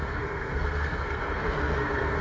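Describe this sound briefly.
Mountain bike rolling fast down a grassy slope: tyre noise on grass and wind rumbling on the microphone, growing steadily louder as the bike gathers speed.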